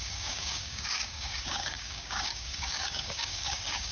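Dry, ripe rice stalks rustling and crackling in irregular short strokes as a bunch of them is gripped and worked by hand.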